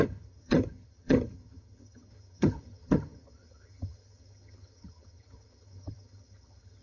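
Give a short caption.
Hammer nailing wooden planks.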